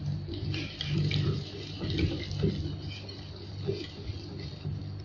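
Wire whisk stirring thick, wet flour batter in a glass bowl: faint, irregular wet swishing with a few light clicks of the whisk against the glass, over a faint steady hum.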